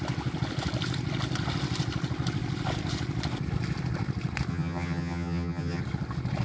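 A small engine running steadily off in the background, a low, fast, even chugging, with faint splashes of the bullocks and plough moving through muddy water.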